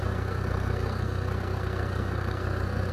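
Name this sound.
car engine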